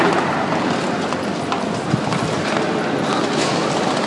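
Footsteps clicking on the hard floor of a busy railway station hall, irregular and overlapping, over the hall's steady hubbub. One sharper knock comes right at the start.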